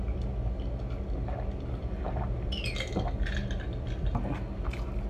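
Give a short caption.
Close-up eating and drinking sounds.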